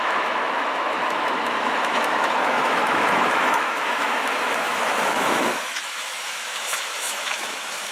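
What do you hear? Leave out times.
BMW 328i convertible driving past on a road, mostly the hiss of tyres on pavement with little distinct engine note.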